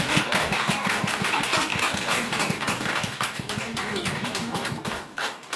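A group of people applauding, a dense run of hand claps that thins out near the end.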